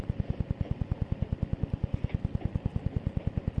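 A steady, rapid low thudding of about twelve pulses a second, a mechanical pulsing in the old sermon recording, heard in a pause with no clear speech.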